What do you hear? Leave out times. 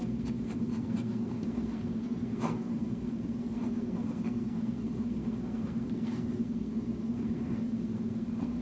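Vintage Waterman 754 fountain pen's flexible gold nib scratching across Rhodia dot-grid paper in short strokes, lines and cross-hatching, over a steady low background hum.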